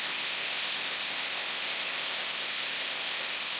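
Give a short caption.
Waterfall: water cascading over stepped rock ledges, making a steady, loud, even rush.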